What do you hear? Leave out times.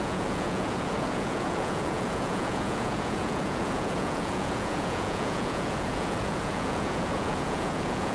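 Super heavy rainstorm pouring down with wind: a steady, loud rush of rain and wind, heaviest in the low end, with no single drops or gusts standing out.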